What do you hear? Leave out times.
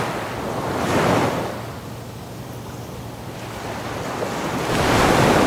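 Sea surf washing up the beach, swelling and fading in three slow surges.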